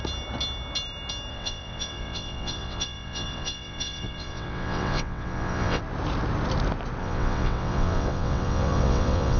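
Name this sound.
crossing bell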